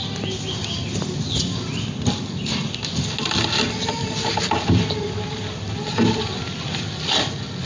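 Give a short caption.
Patter of a baby monkey's hands and feet scrabbling over plastic artificial turf: scratchy rustles and light clicks.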